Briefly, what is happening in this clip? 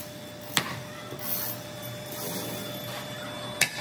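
Sledgehammer blows on cast iron scrap, breaking the curved pieces apart: about ten sharp metallic strikes.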